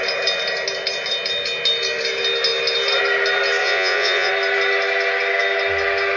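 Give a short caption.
Steam locomotive chime whistle sounding a multi-note chord.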